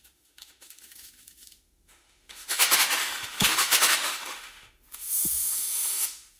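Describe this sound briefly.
Small squeeze tubes being pressed out onto slime covered in sequins: several loud, noisy squirts.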